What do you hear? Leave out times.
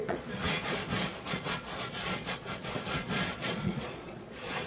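A cloth towel rubbing over an enamelled grill griddle plate as it is dried by hand. The rasping comes in runs of brisk strokes with short pauses between them, and there are a few light knocks early on.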